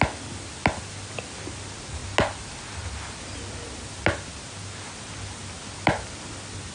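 Stylus tip tapping on a tablet's glass screen: five sharp, separate clicks about one to two seconds apart.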